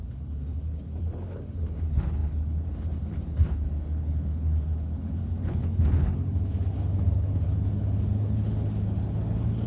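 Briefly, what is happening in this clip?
Engine and road noise inside a moving car's cabin: a steady low rumble.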